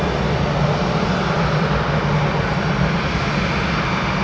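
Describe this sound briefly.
Airbus A319 jet engines running at low taxi power as the airliner rolls on the runway.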